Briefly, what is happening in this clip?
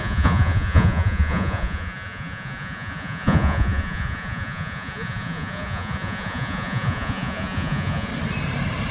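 Drag racing car engines at a drag strip start line.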